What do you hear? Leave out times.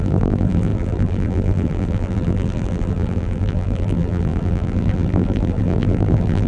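Fishing boat's engine running steadily at constant speed, a loud, even low hum, with a few small knocks on deck.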